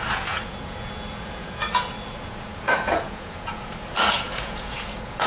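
A spoon stirring green chillies in a spice mix and mustard oil inside a stainless steel bowl, clinking sharply against the bowl about five times, loudest about four seconds in.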